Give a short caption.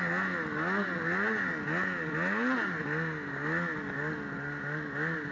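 Polaris Axys Pro RMK snowmobile's two-stroke engine pulling through deep powder.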